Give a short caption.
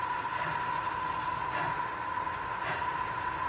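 Steam locomotive starting away.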